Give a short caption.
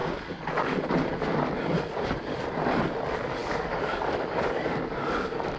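Fat bike being ridden on a trail: a continuous rough rumble from the wide tyres and the bike, with frequent knocks and rattles and wind on the microphone.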